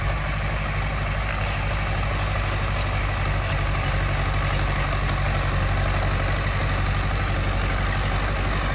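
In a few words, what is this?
diesel engine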